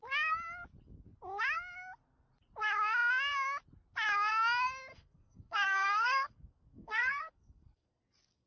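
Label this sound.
cat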